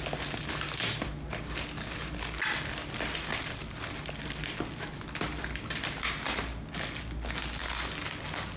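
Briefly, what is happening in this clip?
Black plastic parcel wrapping crinkling and rustling as it is pulled and torn open by hand, in irregular crackles throughout.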